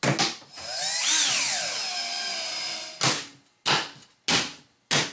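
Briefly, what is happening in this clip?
Plastic trim of a Tesla Model Y's frunk area being knocked and pressed into place: a few sharp clacks.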